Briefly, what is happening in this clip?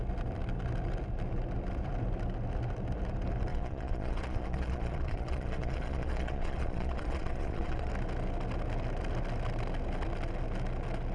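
Air Tractor 802's turboprop engine and propeller running steadily in low flight, heard from inside the cockpit together with the rush of air.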